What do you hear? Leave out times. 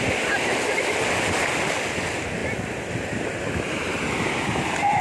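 Ocean surf breaking and washing over the shallows, a steady rush of water.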